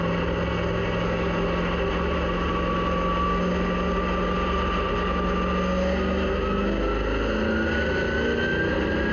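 Race car engine running hard at speed, loud and continuous, its pitch climbing slowly through the second half as the car accelerates.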